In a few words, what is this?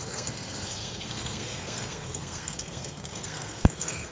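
footsteps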